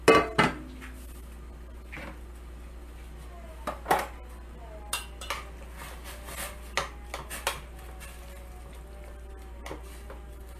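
Kitchen utensils and cookware clinking and knocking against a pot in a series of irregular, sharp strikes, the loudest two about half a second in.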